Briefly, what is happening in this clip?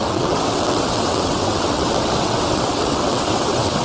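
Small waterfall running, a steady, even rush of water.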